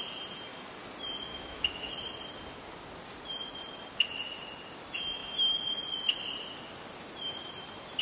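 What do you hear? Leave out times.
Steady high-pitched drone of an insect chorus.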